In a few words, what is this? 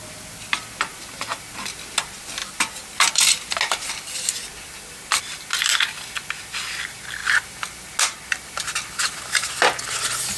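hand tool work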